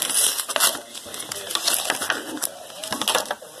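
Plastic and paper trading-card pack wrapper crinkling and crackling in the hands, with scattered sharp clicks, as the pack is opened and the first card pulled out.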